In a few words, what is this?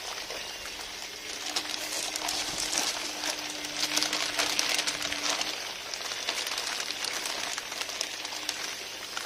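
plastic bag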